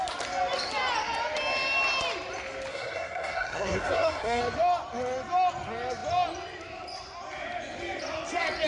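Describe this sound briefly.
Basketball game in a gymnasium: a ball bouncing on the hardwood court amid shouts and chatter from players, benches and spectators, echoing in the hall.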